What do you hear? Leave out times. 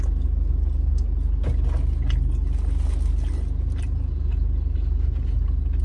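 Eating sounds: chewing, with a fork scraping and clicking in a small plastic cup, over a steady low rumble of a car's cabin.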